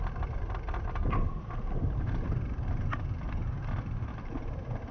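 Steady low rumble of wind buffeting the microphone as the bicycle rolls along, with two short squeaks about a second in and about three seconds in.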